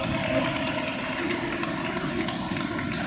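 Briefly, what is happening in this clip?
Indoor futsal game in a hard-floored sports hall: players' voices and shouts ring in the hall, with many short sharp clicks and knocks from feet and ball on the court.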